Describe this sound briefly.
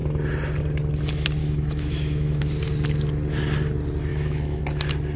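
Footsteps crunching and scraping on a gritty trail, a scatter of short clicks, over a steady low hum.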